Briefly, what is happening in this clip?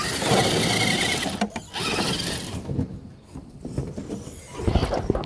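Electric motor and geared drivetrain of an RC scale crawler whirring under throttle.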